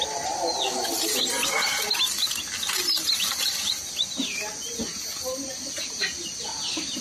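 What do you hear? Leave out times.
Newly hatched village chicks peeping over and over in short, high, falling notes.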